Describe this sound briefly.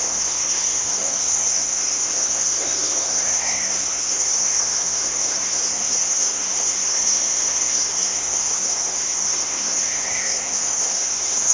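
Steady, high-pitched chorus of forest insects, pulsing slightly.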